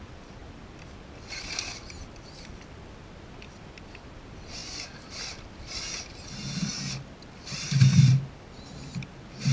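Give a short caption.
Scale RC crawler truck's electric motor and geared drivetrain whirring in short bursts of throttle as it crawls over rocks.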